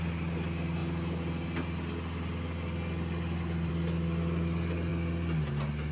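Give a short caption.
Diesel engine of a Komatsu PC40MR-2 mini excavator running steadily as the machine tracks and manoeuvres. Its note sags briefly several times under load.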